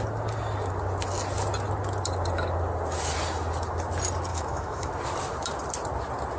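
Small campfire of glowing embers and smoldering sticks crackling faintly, with scattered sharp pops and ticks. A low steady hum underneath stops a little past halfway.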